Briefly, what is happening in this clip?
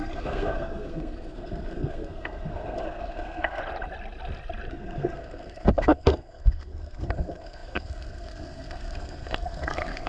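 Moving water gurgling.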